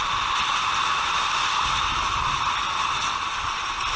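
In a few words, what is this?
river water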